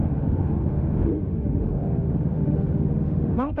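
Kawasaki Ninja H2's supercharged inline-four idling steadily, with a dense low rumble.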